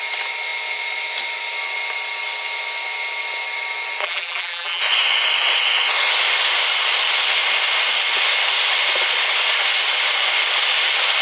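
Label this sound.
torch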